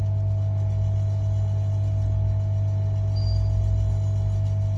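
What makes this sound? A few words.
electrical hum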